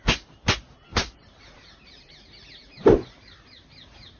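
Four sharp, evenly spaced clicks about two a second, then a rapid run of high, falling chirps like a small bird's, about four a second. One loud thump comes about two and a half seconds in.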